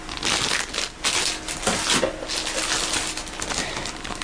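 Crinkling and rustling of a plastic model kit sprue in its plastic bag being handled, in a few irregular rustles, the loudest about half a second and a second and a quarter in.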